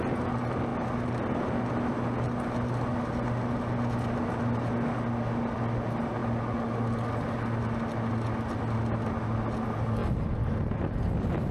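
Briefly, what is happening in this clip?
Homemade electric ATV's hub motors whining steadily, over tyre and wind noise, as the quad drives along a road.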